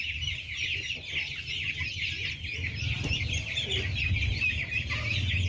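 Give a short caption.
Young chickens peeping without a break in quick, high chirps.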